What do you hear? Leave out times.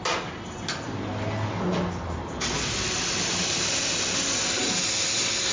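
A few knocks as a portafilter is locked into an espresso machine's group head.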